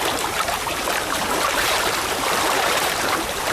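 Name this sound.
pen on paper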